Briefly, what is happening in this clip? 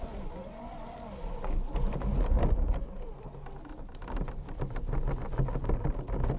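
RC rock crawler's motor and gears whining in stop-start bursts as it climbs over rocks and roots, with knocks, rattles and rumble from the body and onboard camera jolting over the terrain.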